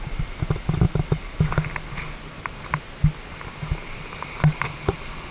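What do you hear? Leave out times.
Irregular soft thumps and clicks of a person walking over a paved path, with the knocking of the camera they carry.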